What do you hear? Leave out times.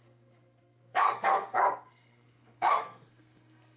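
Small tan dog barking repeatedly: about a dozen short, sharp barks in quick groups of two or three, with brief pauses between the groups.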